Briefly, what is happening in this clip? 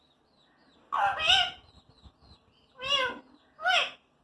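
Caged rose-ringed parakeet whistling and calling.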